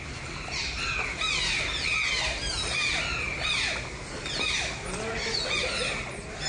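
Otters giving repeated high-pitched squeaky chirps, short falling calls that come several at a time throughout.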